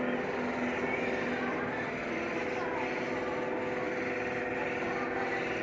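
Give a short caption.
Air spray gun hissing steadily as it sprays paint, over a steady low hum.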